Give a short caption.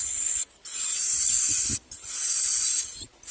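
Bar-winged prinia nestlings begging for food.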